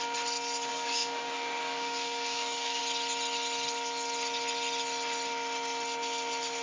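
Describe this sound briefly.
Pressure washer running steadily: a constant pump whine under the hiss of the water jet spraying over a dirt bike's frame and engine.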